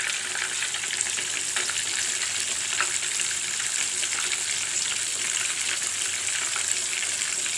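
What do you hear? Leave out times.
Flour-coated fish fillets frying in a pan of hot oil: a steady, dense sizzle full of fine crackles.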